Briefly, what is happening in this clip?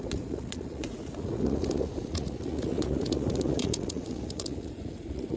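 Wood fire crackling, with irregular sharp pops throughout, over a low rumble that swells and fades.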